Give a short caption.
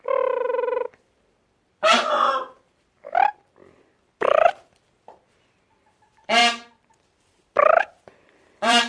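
Young peafowl giving alarm honks.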